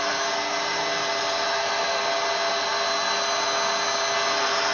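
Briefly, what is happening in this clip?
Heavy rain pouring down on a campsite and tent: a loud, steady hiss.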